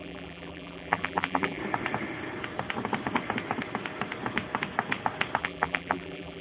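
A quick run of small plastic clicks from a Viewsonic G-Tablet's hardware button, pressed over and over to step the highlight down the ClockworkMod Recovery file menu. The clicks start about half a second in and come about three to four a second, stopping shortly before the end.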